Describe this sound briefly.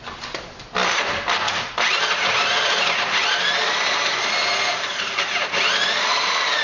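Corded electric drill driving a hole-cutting bit through steel plate: it runs in short stop-start bursts.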